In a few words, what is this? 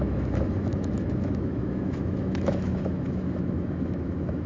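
bus engine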